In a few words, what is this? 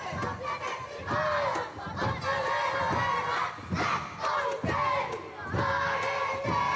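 haka chant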